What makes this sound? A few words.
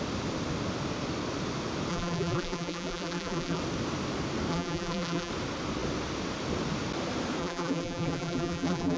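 boat engine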